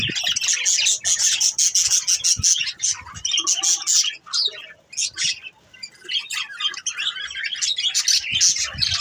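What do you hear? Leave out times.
A flock of budgerigars chattering: many overlapping chirps and squawks with hardly a break. A low rumbling noise comes and goes a few times.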